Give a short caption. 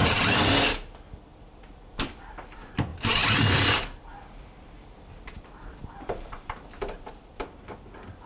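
Cordless drill with a Phillips bit backing screws out of a refrigerator's plastic interior back panel.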